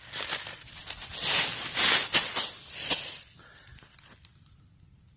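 Dry fallen leaves rustling and crackling in irregular bursts, dying away about three and a half seconds in.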